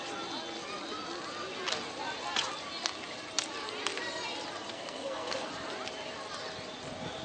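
Indistinct chatter of a crowd of people talking, with a few sharp clicks or taps among it.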